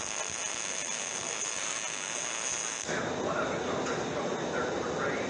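MIG welding arc crackling steadily for about three seconds as a bead is laid, then stopping.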